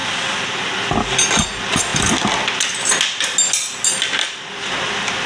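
Pots and utensils knocking and clinking in a quick irregular run of sharp knocks lasting about three seconds, over a steady background hiss.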